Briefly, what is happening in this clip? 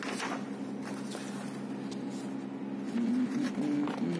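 Paper pages of a thick lab manual being turned by hand: several short rustles and flaps of paper at irregular intervals.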